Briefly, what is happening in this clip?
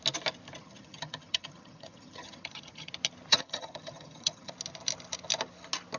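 Irregular light clicks and scrapes of a small Phillips screwdriver working tiny screws out of a kitchen scale's button circuit board, with the plastic housing being handled.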